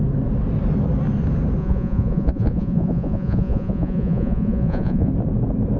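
Wind rushing over the microphone of a camera on a moving road bicycle, a loud steady rush, with a few brief sharp clicks about two seconds in and again near the end.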